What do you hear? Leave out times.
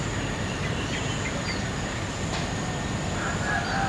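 Birds giving scattered short chirps.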